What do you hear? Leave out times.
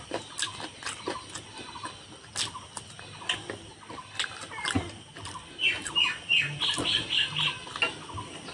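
Birds calling off and on.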